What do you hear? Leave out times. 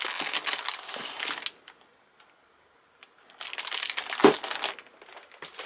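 Crinkling of the cellophane wrap around a notebook organiser as it is opened and handled, in two spells with a pause between.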